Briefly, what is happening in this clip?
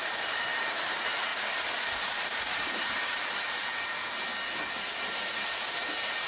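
Lionel O gauge Polar Express model train running around its track: a steady hissing whir of motor, wheels and rails, swelling and fading as the train circles the oval.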